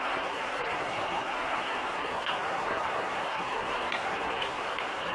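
Steady rush of trickling water around a wet, muddy enclosure, with about six sharp, scattered ticks of drips.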